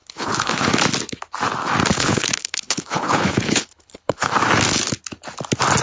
When the temperature was many days under the zero and the snow fell quite a few days ago, this clip is interesting because it combines the sound of snow and ice beneath it. Nice snow and crispy ice recordings!
Zoom H4n PRO
Internal Mics